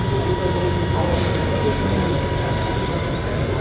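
Radio-controlled model Case IH 4994 tractor driving under load while pulling a six-furrow plough through sand. It gives a steady high whine that fades shortly before the end, over a low rumble and the murmur of voices.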